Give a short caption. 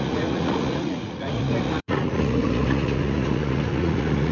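Komatsu crawler bulldozer's diesel engine running steadily under load as it pushes earth and rock.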